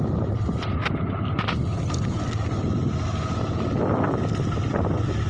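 Motorcycle engine running steadily in fourth gear at low speed, with wind rushing over the microphone.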